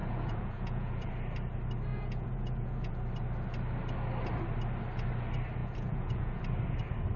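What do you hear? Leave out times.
Cabin noise of a 2005 SsangYong Musso Sports diesel pickup driving at a steady pace: a steady low engine drone with road noise, and a faint, evenly repeating ticking.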